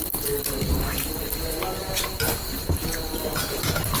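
Children eating from plates and bowls: scattered clicks of spoons on dishes with soft wet slurping and chewing, and one sharper knock near the end.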